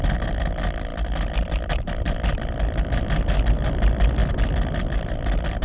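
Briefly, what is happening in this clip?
Airflow rushing over the microphone of an RC airplane's onboard camera in flight.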